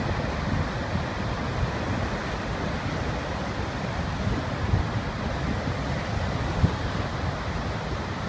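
Rough-sea surf breaking and foaming over a rocky shore, a steady wash of wave noise, with wind rumbling on the microphone.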